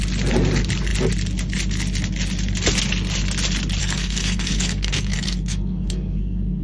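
Thin plastic crinkling and tearing as a cut plastic bottle is peeled off a moulded sausage, with aluminium foil rustling underneath. The crackling thins to a few soft clicks near the end.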